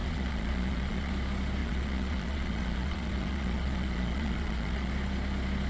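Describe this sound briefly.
Nissan Cabstar 35C11 truck's diesel engine idling steadily while driving the hydraulics of its truck-mounted aerial platform as the boom is lowered.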